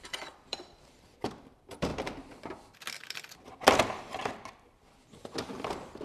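Irregular clunks, knocks and plastic clattering as the engine-cooling fan and fan clutch are worked loose by hand and lifted out past the radiator, with the loudest knock about four seconds in.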